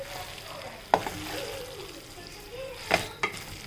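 Wooden spatula stirring and tossing noodles in a frying pan over a faint sizzle, with sharp knocks of the spatula against the pan about a second in and twice about three seconds in.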